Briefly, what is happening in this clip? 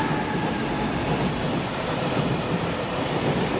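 Container freight train hauled by an electric locomotive passing close at speed.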